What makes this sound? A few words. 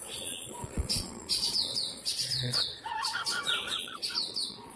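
bird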